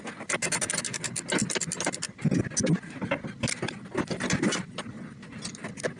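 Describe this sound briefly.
Steel wrench clicking and scraping on the drag link of the steering linkage as it is fitted and worked to turn the adjuster: a run of quick, irregular metal clicks.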